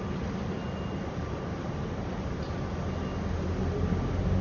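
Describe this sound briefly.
Interior of a 2009 New Flyer DE40LF diesel-electric hybrid transit bus underway.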